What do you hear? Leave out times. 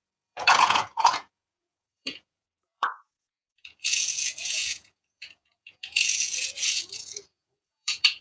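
Plastic and wooden toy fruit pieces being cut with a wooden toy knife, pulled apart and handled on a wooden cutting board: a string of short clacks, knocks and rattles, with a few longer scraping stretches and silent gaps between them.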